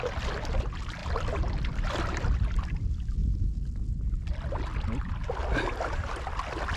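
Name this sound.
water splashing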